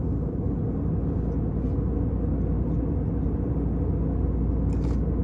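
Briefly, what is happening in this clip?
Steady roar of an Airbus A320 cabin in flight: engine and airflow noise heard from a window seat over the wing, with a few faint clicks.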